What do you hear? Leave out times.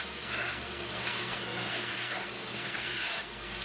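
Aqua Pro Vac carpet extractor sucking through its clear upholstery tool as it is drawn across a cloth car seat.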